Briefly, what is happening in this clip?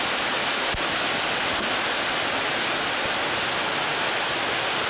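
Waterfall cascading down a steep rock face, close by: a loud, steady rush of falling water with no let-up.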